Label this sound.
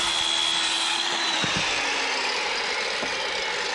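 circular saw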